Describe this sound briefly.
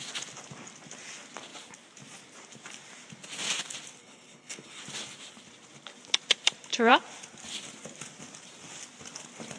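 A horse trotting on a lunge line, its hooves falling on sand arena footing, with a few sharper knocks scattered through.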